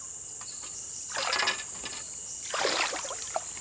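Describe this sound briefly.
Insects shrilling steadily in a high pitch. Scattered short knocks and clicks run through it.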